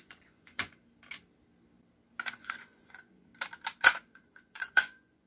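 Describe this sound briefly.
Plastic parts of a DX Engine-Oh transforming robot toy clicking and snapping as they are detached and folded by hand: irregular sharp clicks with short pauses between, a few louder snaps among them.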